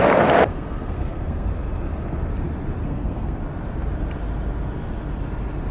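Loud stadium crowd noise that cuts off abruptly under half a second in, giving way to a steady low rumble of outdoor urban background noise.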